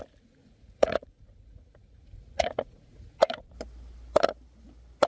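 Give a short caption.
A machete chopping a cow tail into pieces on a wooden chopping board.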